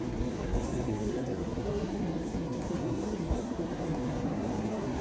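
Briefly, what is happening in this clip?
Steady rush of surf breaking on the beach, with wind buffeting the microphone.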